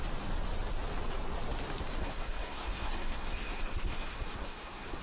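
Forest ambience of crickets chirping in a steady, rapidly pulsing trill over a soft hiss. A brief thin high whistle sounds a little past the middle.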